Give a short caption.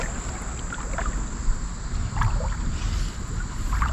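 Stream water lapping and moving around a wading angler's legs, with wind on the microphone.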